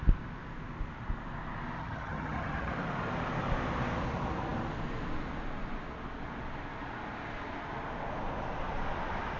Sound effects > Other
traffic on a busy street
I recorded cars passing by.
ambience, cars, field-recording, street, traffic